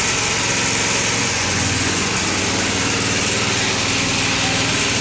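A machine running steadily: a constant low motor hum with a hiss over it.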